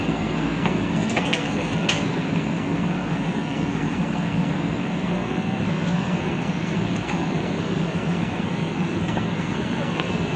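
A JCB backhoe loader's diesel engine running steadily at low revs. A few light clicks come through about a second in and near the end.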